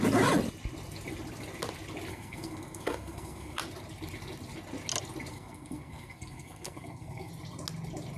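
A zipper on a fabric bag pulled open in one quick rasp, then a handful of sharp, separate clicks and taps about a second apart as a plastic case and earphones are handled.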